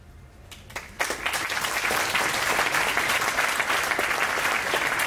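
An audience breaks into applause about half a second in and keeps clapping steadily, the sound of many hands together.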